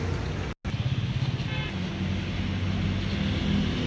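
A steady low mechanical rumble with a hum, like a running engine or machine, with a brief drop to complete silence just under a second in.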